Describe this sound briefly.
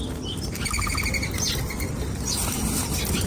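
Small backyard birds at a seed feeder: scattered short chirps, wing flutters and light pattering.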